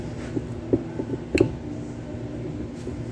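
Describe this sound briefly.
Light metallic clicks and clinks, irregular and scattered, as a fifth-gear synchro and its shift fork are worked by hand onto the shafts of a Tremec TR3550 five-speed transmission, over a faint steady hum.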